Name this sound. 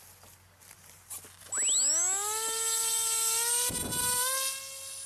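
RC plane motor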